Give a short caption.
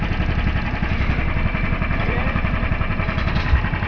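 Racing kart engine idling, running steadily with a fast even pulse.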